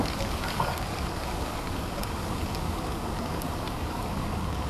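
Zucchini pancake batter sizzling gently in a pan greased with butter and oil, a steady soft hiss. A few light taps of the metal ladle against the pan in the first second.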